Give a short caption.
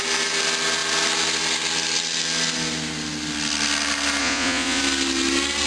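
Paramotor engine and propeller droning as the powered paraglider flies close by, its pitch sliding down and up as it passes and turns.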